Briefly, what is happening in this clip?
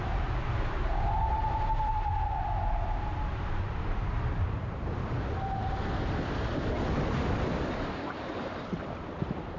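Rushing water and a rider sliding fast through an enclosed water-slide tube, a deep rumble with a few wavering tones that rise and fall.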